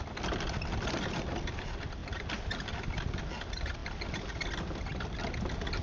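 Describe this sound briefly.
Small go-kart engine running while the kart rolls over a gravel road, with a continuous rough, crackling noise of tyres on gravel.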